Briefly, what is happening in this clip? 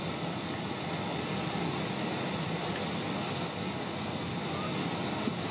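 Steady cabin noise inside an Airbus A320 on the ground before departure.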